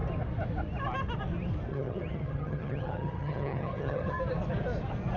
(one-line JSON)
{"title": "Hasenheide, Berlin, Deutschland - party crowd", "date": "2020-06-21 21:55:00", "description": "because of the lack of open clubs during the pandemic, the international party crowd has shifted to parks. The pressure on the green patches within the city during this spring have been immense, parks are wasted and polluted, and drying out because of missing rain.u\n(SD702, Sennheiser MKH8020)", "latitude": "52.48", "longitude": "13.41", "altitude": "48", "timezone": "Europe/Berlin"}